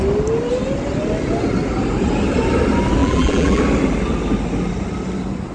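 Electric tram pulling away from the stop close by, its traction motors giving a whine that rises steadily in pitch as it gains speed, over the rumble of its wheels on the rails.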